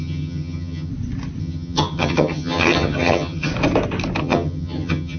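Plastic Lego bricks clicking and tapping as pieces are handled and pressed onto the model, a run of small irregular clicks starting about one and a half seconds in.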